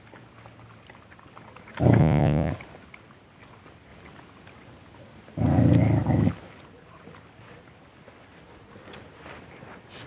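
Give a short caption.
A dog growling over a shared pile of tortillas, guarding the food from the other dogs. There are three growls.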